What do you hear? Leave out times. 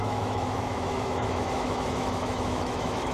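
New Holland CR 9080 combine harvester threshing maize close alongside, with the wagon and tractor running beside it: a loud, steady machinery drone with a few constant hum tones.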